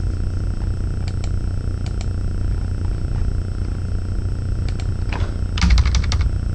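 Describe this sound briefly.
Computer keyboard typing while editing code. There are a few isolated keystrokes early on.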